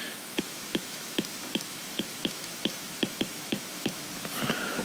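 Stylus tapping on an iPad glass screen while handwriting figures: about a dozen light, sharp clicks, two to three a second, stopping about four seconds in, against near silence.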